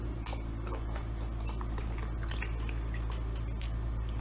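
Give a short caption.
A person chewing and biting food close to the microphone: scattered short, wet mouth clicks and smacks. A steady low hum runs underneath.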